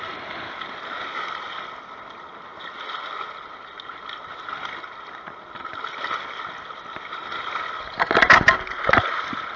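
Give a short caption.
Shallow river water running and lapping over rocks at the shoreline.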